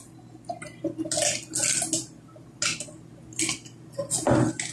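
Drinks being sipped through straws from paper cups: several short, hissy slurps. A knock sounds about four and a half seconds in, and there are small dish and cutlery noises at the table.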